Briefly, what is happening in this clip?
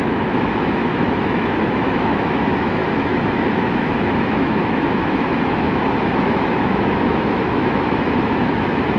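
Freight train wagons rolling steadily past on the track, a continuous rumble and rail noise.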